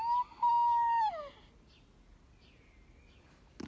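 A human voice imitating a horse's whinny: one long high call lasting about a second and a half, rising, held level, then falling away.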